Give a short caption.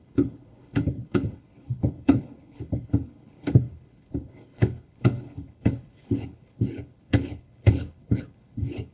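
Guided knife sharpener's stone drawn back and forth across a clamped steel knife edge.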